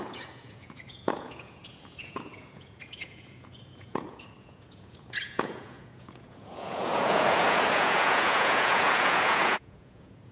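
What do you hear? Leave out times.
Tennis rallies.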